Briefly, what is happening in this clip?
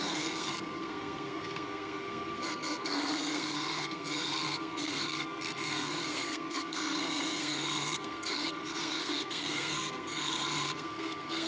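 Wood lathe running while a turning tool cuts into a spinning hardwood chisel-handle blank. The tool gives a steady scraping over the motor's hum.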